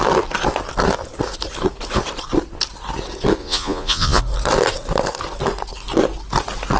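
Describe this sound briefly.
Close-miked crunching of ice being bitten and chewed in the mouth, many sharp crunches in quick succession.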